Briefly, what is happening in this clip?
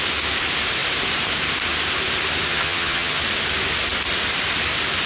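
Steady rain hissing in the woods, with scattered, irregular sharp ticks of drops.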